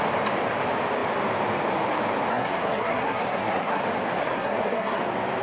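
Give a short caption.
A multi-car electric train rolling across a steel truss railway bridge: a loud, steady rolling rumble with a few faint sliding whines, easing off slightly.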